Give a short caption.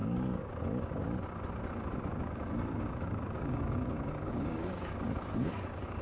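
Off-road dirt bike engines: one running steadily close by while others are revved in repeated rising-and-falling blips as the bikes climb rough ground.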